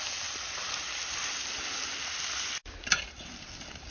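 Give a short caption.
Lamb liver, heart and lungs with potatoes and onions frying on a hot saj, a domed iron griddle over wood embers, with a steady sizzle and the clicks and scrapes of two wooden spatulas stirring.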